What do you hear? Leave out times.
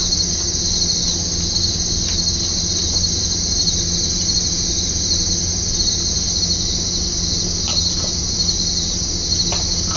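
Steady, high-pitched chorus of night insects.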